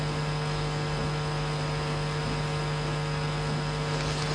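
Steady electrical hum with hiss: a buzz made of many even tones, strongest low down, that does not change.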